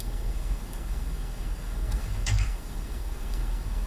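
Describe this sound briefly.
A few faint computer mouse clicks, irregularly spaced.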